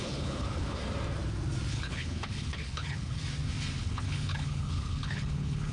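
Food frying, with frequent short clinks and scrapes of a utensil stirring it, over a low steady hum.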